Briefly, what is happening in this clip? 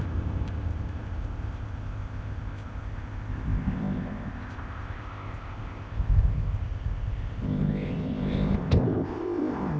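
Road traffic.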